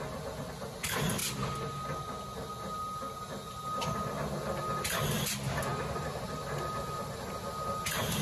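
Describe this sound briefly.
90-ton V&O open-back inclinable mechanical punch press running.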